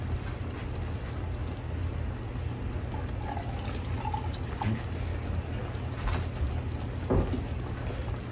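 Pot of jambalaya simmering, with faint scattered bubbling pops over a steady low hum, and one sharp knock about seven seconds in.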